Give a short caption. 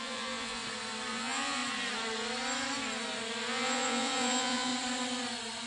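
MJX Bugs 3 quadcopter in flight: the whine of its brushless motors and propellers, rising and falling in pitch as the throttle changes.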